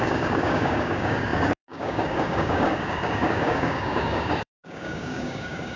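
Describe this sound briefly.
Electric train running at speed, heard from inside the car: a steady rumble of wheels on rail with clickety-clack. It comes in three short pieces split by brief dead silences, and the last piece is quieter, with a faint steady whine.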